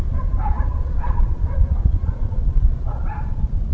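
A dog barking, a cluster of barks in the first second and a half and another about three seconds in, over a steady low rumble of wind on the microphone.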